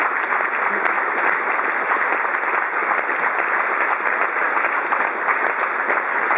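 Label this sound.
audience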